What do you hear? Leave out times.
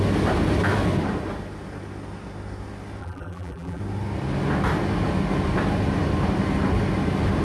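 Indesit IDC8T3 condenser tumble dryer running mid-cycle: a steady motor and drum hum with occasional knocks.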